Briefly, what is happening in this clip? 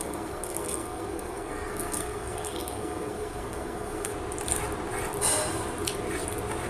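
Fingers squishing and mashing rice mixed with potato curry against a plastic plate, with many small irregular clicks and soft squelches, over a steady hum.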